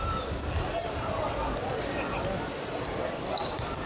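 A football being kicked and bouncing on a hard outdoor court: a few sharp thuds, one about a second in and another near the end.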